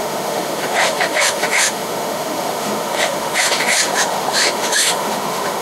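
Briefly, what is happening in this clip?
Pencil sketching on watercolour sketchbook paper: faint, short scratchy strokes in small quick groups, with brief pauses between them.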